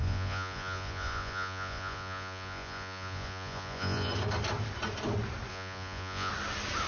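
A sharp knock at the start and a short clatter about three and a half seconds in, like metal being handled on a grate. Behind them, faint repeated caws like a crow's.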